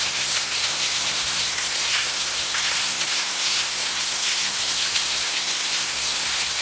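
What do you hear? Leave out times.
Heavy rain pouring steadily onto a paved road and leafy shrubs: a dense, even hiss of falling drops.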